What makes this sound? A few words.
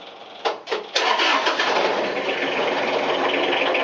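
tractor engine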